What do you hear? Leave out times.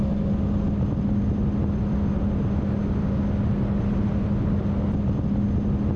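2022 Sea-Doo RXP-X personal watercraft's supercharged Rotax three-cylinder engine running hard at speed.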